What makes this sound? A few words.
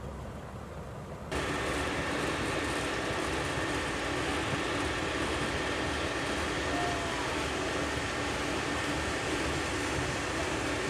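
machinery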